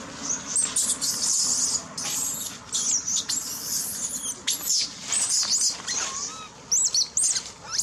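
Baby macaque crying in a tantrum: repeated shrill squeals and screeches in quick bouts, some sliding up and down in pitch, as it begs its mother for milk.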